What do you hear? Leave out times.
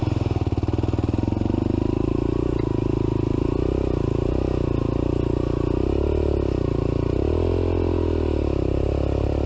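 Dirt bike engine running under a rider on a rough trail, its pitch rising and falling with the throttle.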